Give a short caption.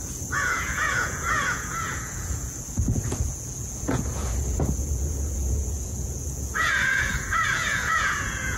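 Birds calling in four bouts of rapidly repeated calls from the surrounding woods.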